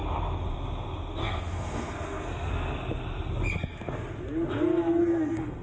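Heavy truck's diesel engine running low and steady as the loaded multi-axle truck reverses on the bend. In the second half, a man gives two long shouted calls.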